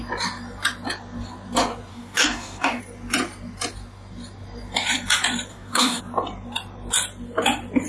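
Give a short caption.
Steel scrapers tapping and scraping on the steel cold plate of a rolled ice cream machine, chopping and spreading a frozen mixture: many quick irregular sharp clicks over a steady low hum.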